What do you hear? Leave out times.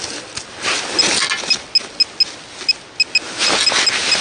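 Handheld metal-detecting pinpointer beeping in short, irregular high pips as it is worked through the dug soil, signalling buried metal close by. Under it, gloved hands rustle and scrape in the earth.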